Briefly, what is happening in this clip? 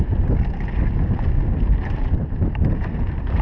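Wind buffeting a handlebar-mounted action camera's microphone while a mountain bike is ridden fast over rough, stony track, with tyre rumble and frequent rattles and knocks from the bike.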